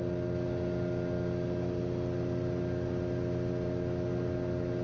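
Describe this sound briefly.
Boat's outboard motor running at a steady cruising speed: a constant drone that holds one pitch without change.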